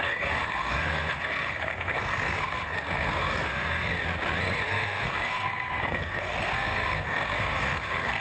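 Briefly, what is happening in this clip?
On-board sound of an electric RC car's brushless motor and drivetrain at speed: a whine that repeatedly rises and falls in pitch as the throttle is worked through corners, over a steady low rumble.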